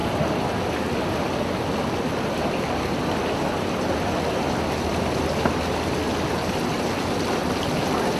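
Steady, even hubbub of a busy exhibition hall, with no clear voices standing out and one brief click about five and a half seconds in.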